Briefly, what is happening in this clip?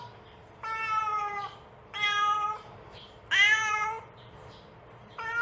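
A mother cat meowing over and over to call her kittens.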